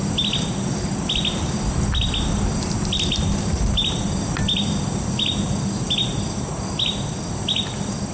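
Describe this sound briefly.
Steady, high-pitched chorus of summer insects.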